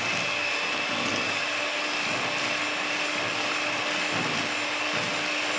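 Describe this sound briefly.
Electric hand mixer running steadily, its beaters whirring through thin cake batter, with a steady high-pitched motor whine.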